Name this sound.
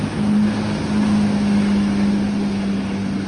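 jet ski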